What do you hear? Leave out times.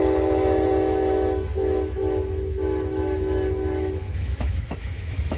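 Two Amtrak GE Genesis P42 diesel locomotives under power, engines running, sound a multi-chime air horn.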